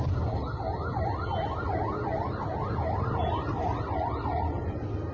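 Emergency vehicle siren in a fast yelp, its pitch sweeping up and down about three times a second, stopping about four and a half seconds in, over a steady low rumble.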